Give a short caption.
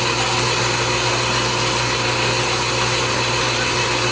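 Steady mechanical hum at an even level throughout.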